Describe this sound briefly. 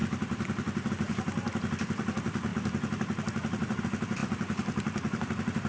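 Quad bike engine idling, with a steady, even beat.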